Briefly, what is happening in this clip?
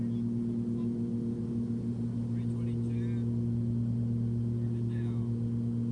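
The twin turbocharged six-cylinder piston engines and propellers of a Cessna 340 running at steady power in flight, heard inside the cabin as a loud, even drone.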